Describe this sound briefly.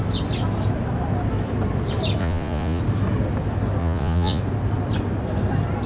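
Birds chirping.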